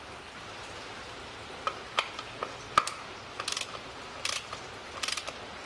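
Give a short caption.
Ratchet wrench with a hex bit clicking as it runs in the tapered fill plug of a transfer case: a few light clicks.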